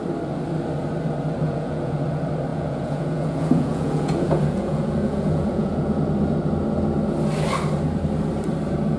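Steady low mechanical hum of restroom ventilation, with a short knock about three and a half seconds in and a sharp click about seven and a half seconds in.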